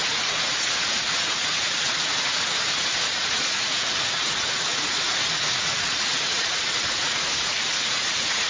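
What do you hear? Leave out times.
Heavy rain pouring on paving and garden foliage, a steady, even hiss.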